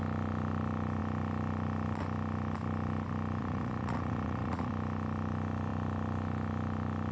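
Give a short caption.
A 6.5-inch midbass speaker driver playing free-air with no enclosure, its cone making large excursions on a very low bass signal. It gives a loud, steady, buzzy drone full of overtones.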